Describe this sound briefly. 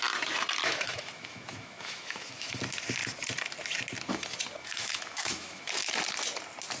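Thin clear plastic packaging crinkling and crackling as it is handled and opened by hand, in spells with short pauses between them.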